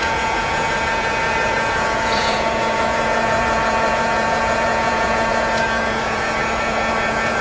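Steady electrical hum: several constant tones over a low hiss, with only a faint brief sound about two seconds in.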